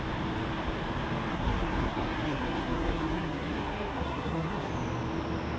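Jet airliner engines: a steady rushing rumble with a low hum, and a high whine that falls in pitch about two-thirds of the way through.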